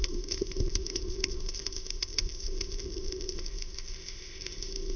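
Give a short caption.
Underwater sound in shallow reef water: a steady wash of water noise over a low hum, scattered with many faint crackling clicks.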